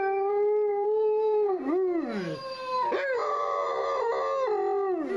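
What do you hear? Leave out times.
Huskies howling in long, drawn-out howls that hold a steady pitch with brief dips.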